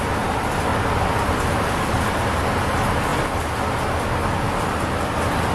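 Steady road and engine noise of a moving bus, heard from inside the passenger cabin.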